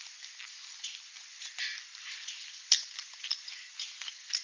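Close-miked chewing of crunchy chocolate pillow cookies: a steady run of small crisp crackles, with one sharp, much louder click about three seconds in.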